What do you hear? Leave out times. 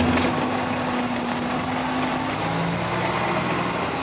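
Motor vehicles driving on a dirt track.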